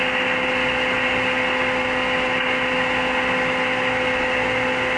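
Steady electrical hum with a faint hiss from a two-way radio set left open on a channel where no reply is coming through.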